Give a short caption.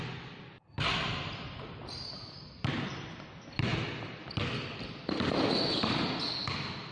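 A basketball bouncing on a concrete court floor, each bounce a sharp thud with a long echo.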